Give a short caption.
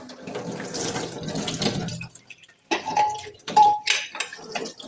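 Tap water running into a stainless steel kitchen sink and splashing on a steel plate being rinsed.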